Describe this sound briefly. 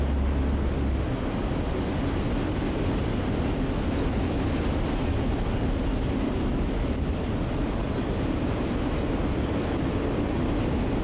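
Train cars rolling past on the tracks: a loud, steady rumble and rail noise.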